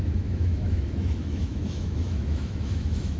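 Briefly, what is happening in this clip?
Freight train cars rolling past at a grade crossing: a steady low rumble of steel wheels on the rails.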